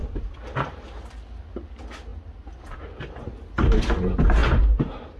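A door being handled and pushed open: a loud knock at the start, a few light clicks, then a longer run of heavy thuds about three and a half seconds in.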